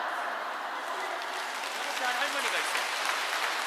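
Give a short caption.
A large audience laughing and clapping.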